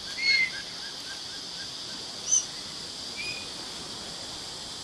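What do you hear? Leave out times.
Natural ambience: a steady high insect hiss with short bird chirps scattered through.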